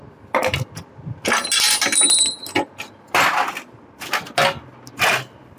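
Metal clinks and clanks of a wrench working the 12 mm nuts on a Honda CG125's silencer bracket, an irregular run of sharp knocks with a brief ringing chink about one and a half seconds in.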